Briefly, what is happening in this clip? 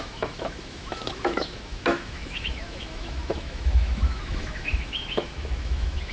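Birds chirping and twittering in woodland.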